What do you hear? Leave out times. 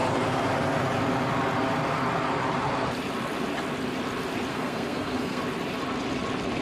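Road traffic heard from a moving bicycle.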